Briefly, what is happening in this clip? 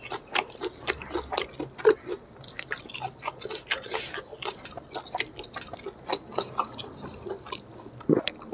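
Close-miked chewing of a hand-eaten meal of spicy squid and rice.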